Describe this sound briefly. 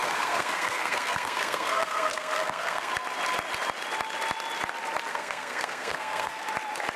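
Audience applauding.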